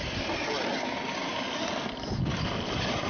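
Radio-controlled rock crawler driving over rocks, its electric motor and drivetrain running, with a few knocks of the tyres and chassis against stone.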